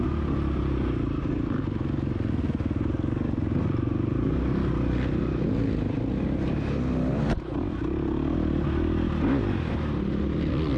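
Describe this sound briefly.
KTM 350 XC-F dirt bike's single-cylinder four-stroke engine running hard under load, its pitch rising and falling with the throttle.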